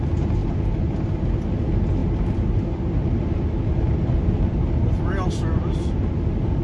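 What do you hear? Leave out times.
Steady engine drone and road noise inside a moving semi-truck's cab, with a constant hum over it.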